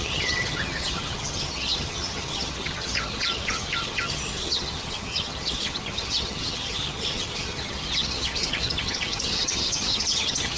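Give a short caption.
Songbirds chirping and calling, many short high notes throughout.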